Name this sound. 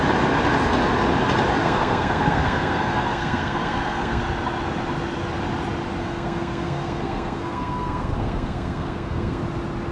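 train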